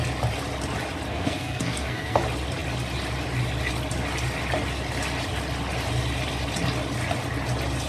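Sweet-and-sour sauce bubbling and sizzling steadily in a wok over medium-high heat as it reduces around chicken wings, with a spatula stirring them and lightly tapping the pan a few times.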